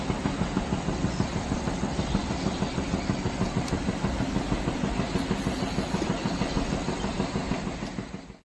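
Small boat engine running steadily at low speed, a fast even putter under a constant hiss, cutting off suddenly near the end.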